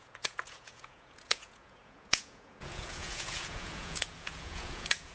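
Hand pruning shears snipping thin pine sticks: a handful of separate sharp snips, the loudest a little past two seconds in. From about three seconds in, a steady hiss with a low rumble runs beneath the snips.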